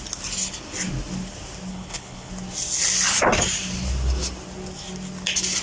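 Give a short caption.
Pages of a paperback coloring book being turned by hand.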